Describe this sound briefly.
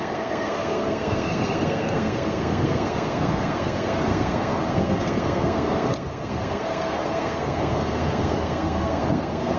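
Steady low rumble with wind buffeting the microphone, with no ship's horn sounding.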